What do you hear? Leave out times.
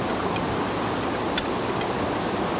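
A small mountain creek rushing over boulders and a little cascade: a steady, even rush of water.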